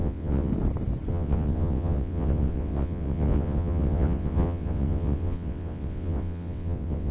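Wind buffeting the microphone of a motorcycle moving at around 55 km/h, a loud, unsteady rumble with the bike's running and road noise mixed in.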